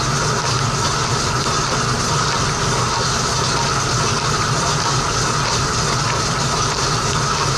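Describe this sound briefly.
Frigidaire Gallery dishwasher mid wash cycle, heard from inside the tub: a steady pump hum under constant water spray from the spray arms, splashing onto the racks and dishes.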